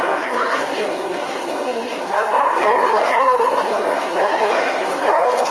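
Small dogs, papillons, yipping and whining repeatedly over a steady background of people talking.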